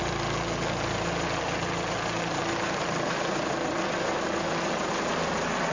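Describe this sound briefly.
Helicopter's main rotor and engine running at a steady loud level as it flies low overhead and descends to hover just above the ground, the low hum shifting a little in pitch as it moves.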